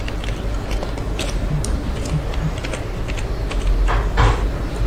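Typing on a computer keyboard: a run of irregular key clicks as a short name is typed in, over a steady low hum.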